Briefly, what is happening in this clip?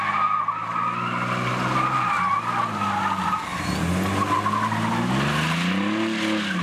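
Chevy S-10 Blazer's V6 revving hard through a burnout and donuts, rear tyres spinning and squealing without a break.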